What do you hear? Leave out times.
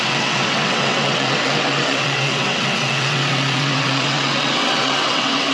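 Electric paint polisher (buffer) running steadily as it works over car paint during paint correction.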